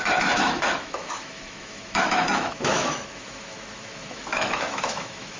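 A metal utensil scraping and knocking inside a stainless saucepan as mashed potato is put in and worked, in four short bursts.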